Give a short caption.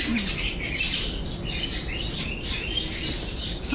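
Hair-cracking head massage: strands of hair are tugged and twisted at the scalp, giving small crackling snaps.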